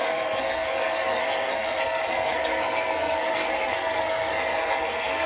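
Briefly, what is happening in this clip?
HO scale model diesel locomotives running on the layout: a steady mechanical hum with a thin high whine.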